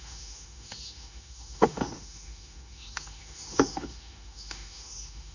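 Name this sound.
rooster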